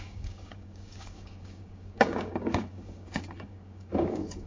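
A few light clicks and rustles of handling, over a low steady hum.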